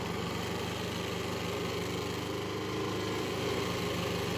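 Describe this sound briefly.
Petrol engine of a Predator stump grinder running under load while its toothed cutter wheel chews through an old oak stump, a steady engine note under the dense noise of wood being chipped. The load eases and builds a little as the wheel is swept across the cut.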